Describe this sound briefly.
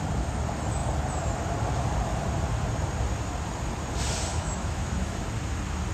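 Outdoor dusk ambience: a steady low rumble under faint, rapid, very high-pitched wildlife chirping that comes in short runs.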